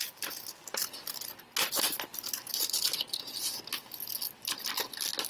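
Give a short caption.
Paper cutouts being handled and shuffled.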